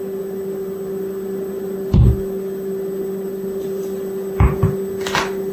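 A studded soccer cleat set down hard on a wooden floor, one heavy thud about two seconds in, followed near the end by several lighter knocks of cleated footsteps on the floor. A faint steady hum runs underneath.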